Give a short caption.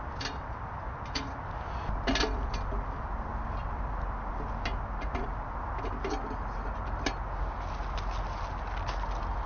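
Small titanium wood-burning firebox stove being loaded with twigs and lit: scattered sharp snaps and clicks of sticks being broken and dropped into it.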